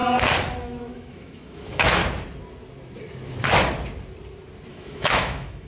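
Mourners doing matam, striking their chests in unison with a sharp slap about every one and a half seconds, four strikes, keeping time for a nauha lament. A male voice chanting the nauha ends about a second in.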